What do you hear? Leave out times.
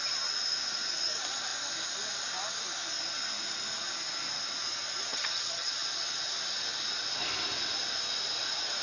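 4-4-0 steam locomotive hissing steadily with escaping steam as it stands and creeps along.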